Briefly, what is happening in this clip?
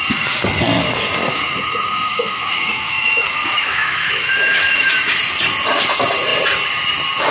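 Steady outdoor background hiss with a high, unbroken insect drone, and a few faint brief sounds coming and going.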